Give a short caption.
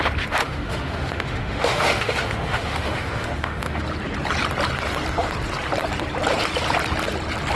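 Sea water splashing and sloshing, with a steady low hum from a boat motor and a few louder splashes. There is wind on the microphone.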